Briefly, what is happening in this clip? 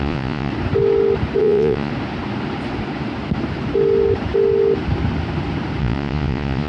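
Mobile phone ringback tone while an outgoing call waits to be answered.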